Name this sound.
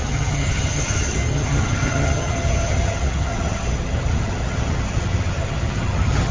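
bus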